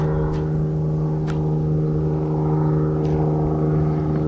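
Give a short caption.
A steady low hum with several sharp clicks scattered through it.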